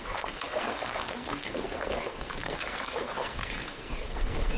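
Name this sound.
kayak paddle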